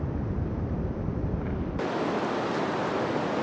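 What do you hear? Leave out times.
North Sea surf breaking on the beach in a steady, continuous rush of waves.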